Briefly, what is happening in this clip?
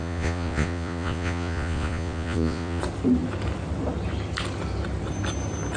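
A person eating rice and squid adobo by hand: soft chewing and mouth sounds with scattered sharp clicks.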